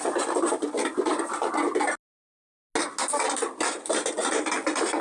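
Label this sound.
scratching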